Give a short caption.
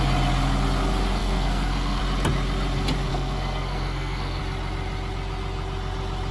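Cat 3126 turbocharged diesel of a Stewart & Stevenson M1084A1 6x6 cargo truck idling steadily.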